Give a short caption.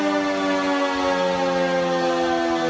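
P-50 outdoor warning siren sounding loud from directly below. It holds one steady pitch.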